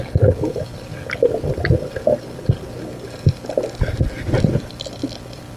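Underwater handling noise picked up through a diver's camera housing: irregular muffled knocks and bumps, with a few faint clicks in between.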